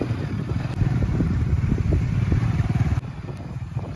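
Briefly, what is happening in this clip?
Motorcycle engine running under way on a rough dirt track.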